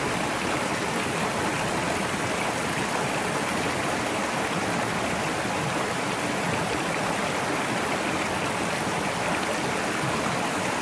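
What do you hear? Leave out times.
A small brook flowing over rocks: a steady, even rush of running water.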